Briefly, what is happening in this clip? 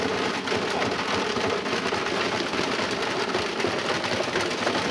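Washing machine running with a brick in its drum: loud, continuous clattering and banging over a steady hum as the cabinet shakes itself apart.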